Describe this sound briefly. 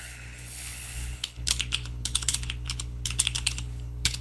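Typing on a computer keyboard.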